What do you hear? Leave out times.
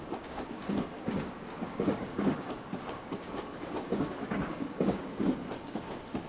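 Train carriages rolling past on the track, wheels clicking and clacking over rail joints and points in a repeating rhythm.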